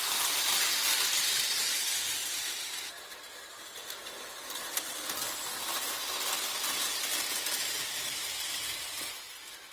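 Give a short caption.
Märklin HO model Santa Fe F7 diesel locomotive and its freight cars running on metal track, a steady mechanical whir of the small electric motor and wheels.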